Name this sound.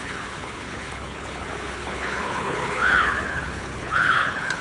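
crow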